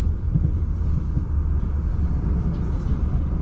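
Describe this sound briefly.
Steady low rumble of a moving Talgo passenger train, heard from inside the carriage, with a few faint light ticks.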